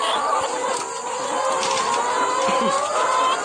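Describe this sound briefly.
Caged laying hens clucking, several calls overlapping and wavering in pitch throughout.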